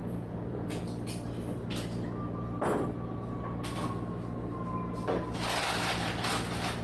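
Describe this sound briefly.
Steady low room hum with scattered knocks and clicks of household handling off-camera, cupboard doors opening and closing among them.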